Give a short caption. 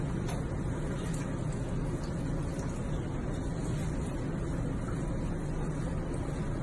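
Steady rushing, churning of water in a bathtub.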